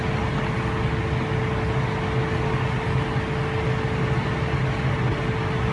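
Steady mechanical hum of kitchen equipment by a stovetop: a low drone with a thin steady whine above it, unchanging throughout.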